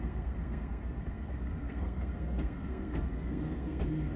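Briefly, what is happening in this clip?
A West Coast Railways diesel locomotive hauling the Northern Belle coaches slowly past.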